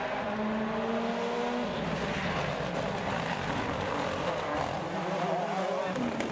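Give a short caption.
Mini rally car coming through the bend and passing close.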